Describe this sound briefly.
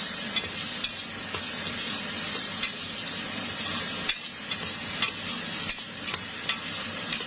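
Chopped onion, garlic and red bell pepper sizzling in oil in a stainless steel pot, steady frying throughout. A metal spoon stirs and scrapes against the pot.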